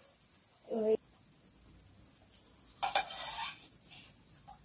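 Crickets chirping in a steady, rapid high trill. A short low sound comes about a second in, and a brief scrape or clatter, the loudest moment, comes a little past three seconds.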